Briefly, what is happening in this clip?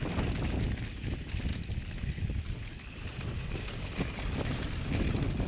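Wind buffeting the microphone of a mountain biker's point-of-view camera on a fast descent, with tyres rolling over a dirt trail and repeated knocks and rattles from the bike over bumps.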